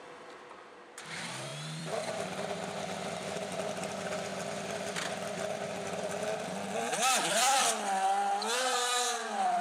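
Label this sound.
race car engine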